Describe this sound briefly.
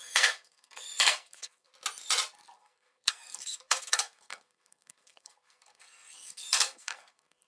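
Cordless drill/driver sinking screws into multiplex plywood.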